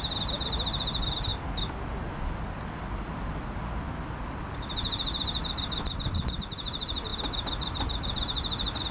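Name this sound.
cricket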